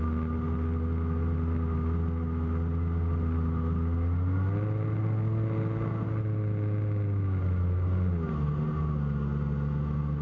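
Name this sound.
jet ski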